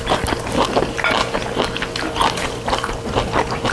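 Several people eating a meal: chewing and biting, with many short, irregular clicks, smacks and light crunches.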